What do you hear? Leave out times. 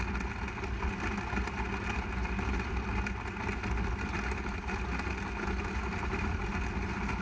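360 sprint car's methanol-burning V8 engine running hard at racing speed, heard onboard, loud and steady throughout.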